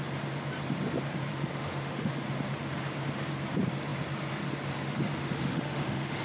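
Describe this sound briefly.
Double-stack intermodal freight cars rolling past: a steady rumble of steel wheels on rail, broken by a few sharp knocks from wheels and couplers.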